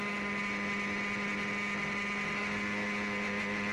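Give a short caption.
Airstar International Mongoose radio-controlled helicopter running in flight.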